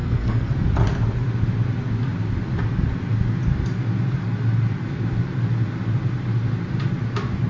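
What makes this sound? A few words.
screwdriver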